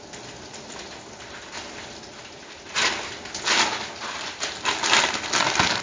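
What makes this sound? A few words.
plastic bag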